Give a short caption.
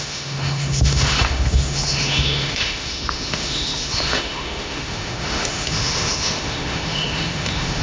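Wooden spoon stirring flour and a yeast mixture into a stiff dough in an enamel bowl: soft scraping with irregular sharp knocks of the spoon against the bowl. Birds chirp faintly in the background.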